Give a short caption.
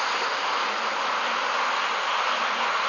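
Sound-fitted N gauge GWR Castle class model steam locomotive running with its train, its DCC sound decoder playing steam running sounds over the rumble of wheels on track.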